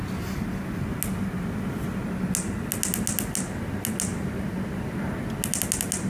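Sharp clicks of a small tactile push-button switch pressed rapidly: a single click, then quick runs of about five or six presses, the rapid presses used to lock and unlock a YiHi SX350 vape chip. A faint steady hum lies underneath.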